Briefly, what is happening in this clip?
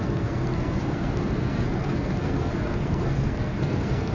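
Car engine and tyre noise heard from inside the cabin while driving at steady speed: a continuous low rumble that holds level throughout.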